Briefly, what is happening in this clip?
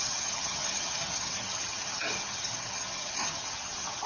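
Blended tomato sizzling in a hot non-stick pan of scrambled egg, the hiss slowly fading as it cooks down. A slotted steel spatula scrapes and taps against the pan now and then as it is stirred in.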